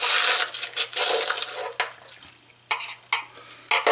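A screwdriver chipping and scraping away the packing over the anode rod's hex nut on top of an electric water heater. Rasping strokes come in the first two seconds, then a few sharp clicks, over a steady low hum.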